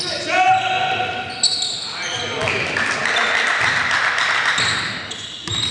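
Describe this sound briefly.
Live basketball play on a hardwood gym court: a basketball dribbling and bouncing on the floor, with short knocks and players shouting now and then.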